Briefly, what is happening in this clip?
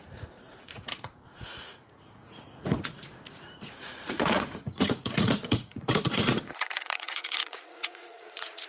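Irregular clatter of clicks, knocks and rattles as the metal and plastic parts of an Electrolux clothes dryer are handled and unscrewed during its teardown.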